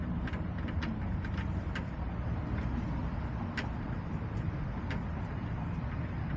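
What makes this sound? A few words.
traffic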